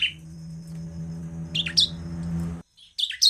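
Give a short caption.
Ciblek (bar-winged prinia) singing.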